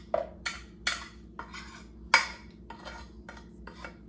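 A utensil tapping and scraping powdered spices off a plate into a Ninja blender's plastic jar: a string of short, sharp taps, about two a second, the loudest a little past halfway.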